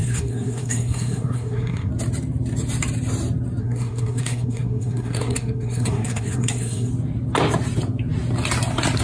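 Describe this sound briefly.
Small plastic clicks and scrapes as a locking collar is threaded by hand onto a USB power socket seated in a plastic dash bezel.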